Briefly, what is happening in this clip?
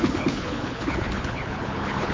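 A pigeon cooing.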